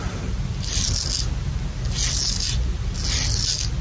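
Focus R28 aluminium shavette blade scraping through lathered stubble on the neck in three faint strokes, each about half a second long: the blade cutting the whiskers.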